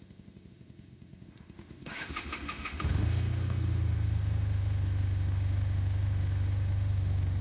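Arctic Cat Norseman snowmobile engine being started with the electric starter: it cranks briefly, catches about two and a half seconds in, and settles into a steady idle. It idles with its usual shake but no rattle from the cowling.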